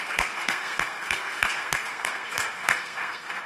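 Audience applauding, with one person's loud, close claps in a steady rhythm of about three a second standing out above the crowd. The close claps stop about two and a half seconds in, and the applause dies away near the end.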